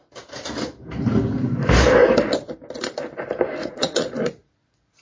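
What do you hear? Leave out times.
Kitchen utensils handled on a counter.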